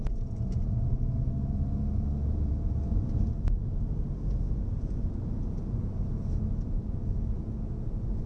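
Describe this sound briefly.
Seat Leon driving along: a steady low rumble of road and engine noise, with a faint engine tone that drifts gently in pitch.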